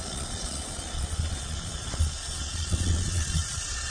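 Propane hissing steadily through a brass refill adapter hose from a 20 lb tank into a 1 lb propane bottle: the sound of the bottle filling.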